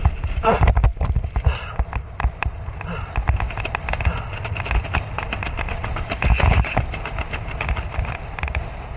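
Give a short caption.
Freefall airflow rushing over the camera microphone, loud and steady.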